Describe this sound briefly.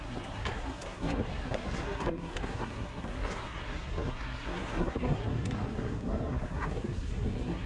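Wind buffeting an action camera's microphone on a mountain bike riding singletrack, over rough tyre and frame rattle noise.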